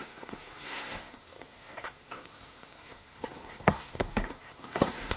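A cardboard board-game box being handled and its lid slid off, with soft rustling and scraping of cardboard and a couple of sharper knocks near the end.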